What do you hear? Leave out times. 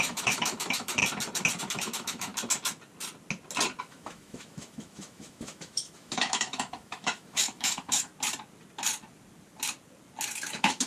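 Hand ratchet wrench clicking as nuts and bolts are turned, in fast runs of clicks broken by pauses and a few single clicks.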